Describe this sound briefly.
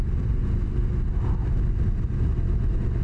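Yamaha V-Star 1300's V-twin engine running at a steady cruising speed, heard from on the motorcycle while riding.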